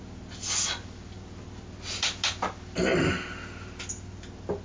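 Small handling noises from objects being picked up and put down on a tabletop: a soft rush about half a second in, two sharp clicks just before the middle, then a heavier thump, with a few faint ticks after.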